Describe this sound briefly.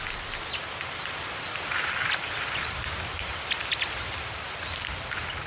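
Red crossbills working at pine cones: scattered short, high ticks and chips over a steady hiss.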